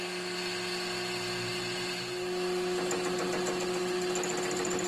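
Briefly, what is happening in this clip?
Metal lathe running, spinning an engine crankshaft, with a steady motor hum.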